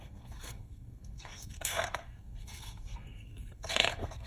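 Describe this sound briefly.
Pages of a large hardcover book being turned by hand.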